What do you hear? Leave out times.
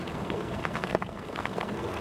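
Lectric XP Lite e-bike ridden over a dirt and gravel track.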